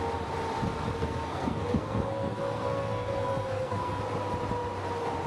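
Shuttle boat's motor running steadily under way, heard from aboard in the open-sided cabin, with a whine that rises a little about two seconds in and then settles back.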